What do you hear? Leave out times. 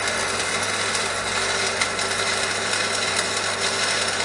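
Stick-welding arc burning steadily on a rod electrode.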